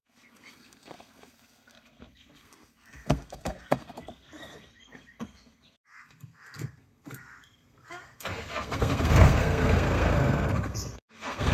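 JCB 3DX backhoe loader's diesel engine cranked and started about eight and a half seconds in, then running loudly. Before that, a few scattered knocks and clunks.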